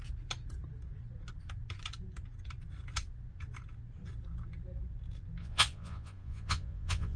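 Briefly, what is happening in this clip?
Irregular light clicks and taps of a hand screwdriver, small screws and the plastic housing of a Huawei 5G router being handled as it is screwed back together, over a low steady hum.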